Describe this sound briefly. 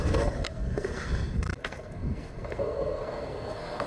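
Skateboard wheels rolling on a concrete skatepark bowl: a steady rumble that swells and fades as the board carves, with scattered sharp clicks and knocks.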